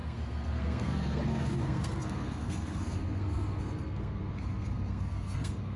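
A low, steady engine drone, with a few faint clicks over it.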